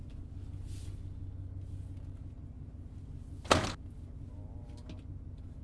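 Pickup truck engine idling with a steady low rumble, and a car door slamming shut about three and a half seconds in. The rumble cuts off abruptly near the end.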